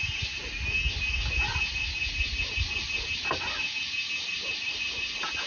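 Insects calling steadily in the garden, a high, fast-pulsing chirr that keeps up throughout. There is a low rumble in the first half and one sharp knock about halfway through.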